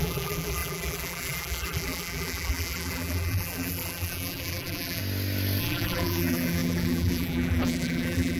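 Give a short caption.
Highway traffic.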